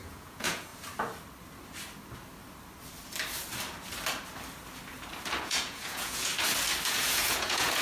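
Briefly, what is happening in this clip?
A few light, sharp knocks, as the long wooden rolling pin wrapped in dough is set on the glass tabletop.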